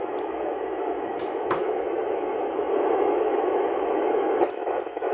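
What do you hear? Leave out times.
Hiss of an FM radio receiving no signal: static from the Icom IC-9700 transceiver's speaker as it listens on the ISS downlink between calls.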